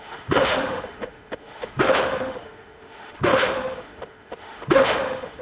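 Impact pile driver hammering a pile: four heavy blows about a second and a half apart, each a sharp strike that rings on for more than half a second.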